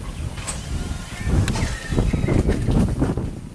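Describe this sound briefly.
Outdoor ambience on a handheld camera: an uneven low rumble of wind and handling on the microphone.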